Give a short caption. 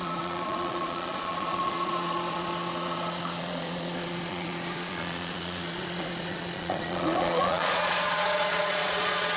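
Kuraki KBT-11WA CNC horizontal boring mill running through a program, with a steady machine hum and the whine of its axis drives as the table moves.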